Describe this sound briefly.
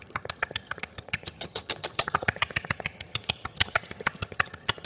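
A woman's tongue clicking.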